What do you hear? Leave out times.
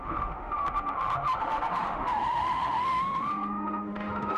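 A car skidding out of control.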